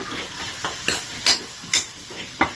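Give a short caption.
Metal spatula clinking against a stainless steel wok as stir-fried eggplant is turned: about nine sharp, irregular clinks.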